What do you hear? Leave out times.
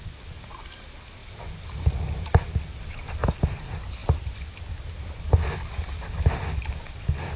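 A Prijon Seayak 500 LV sea kayak being paddled: water splashing and slapping against the hull in irregular sharp knocks over a steady low rumble.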